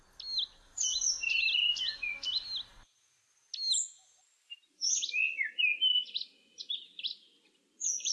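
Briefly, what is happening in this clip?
Songbirds singing.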